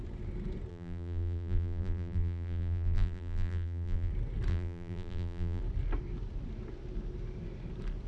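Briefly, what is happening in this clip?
Bicycle riding on a paved path: a steady low rumble of tyres and wind buffeting the camera's microphone, with sharp clicks and rattles from the bike over bumps.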